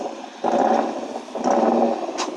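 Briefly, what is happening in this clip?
Saab 900 rally car's four-cylinder engine running loud and steady.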